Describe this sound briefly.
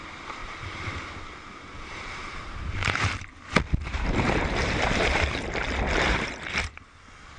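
Whitewater rushing past a kayak, growing louder as it runs the rapid into a waterfall, with a few sharp knocks.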